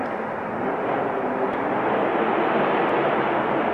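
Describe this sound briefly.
Snowstorm wind blowing.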